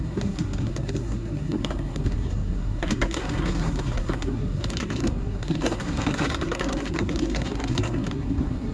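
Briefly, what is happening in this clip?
Inside a car's cabin, a steady engine and tyre rumble as the car pulls uphill on a wet road. Rain on the car adds a hiss and scattered ticks.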